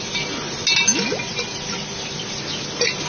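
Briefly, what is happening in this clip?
Light glassy clinks as a full glass whisky bottle is handled and turned in the hand, a scattered series of short knocks each with a brief ring.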